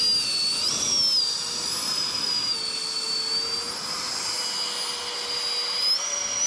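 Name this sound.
RC airboat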